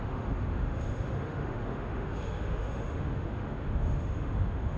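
Steady city street traffic noise: a rumble of road vehicles with no single vehicle standing out, and a few faint, brief high-pitched squeals.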